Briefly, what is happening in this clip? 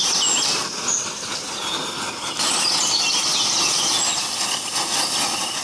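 Outdoor ambience: small birds chirping on and off over a steady background rumble and hiss.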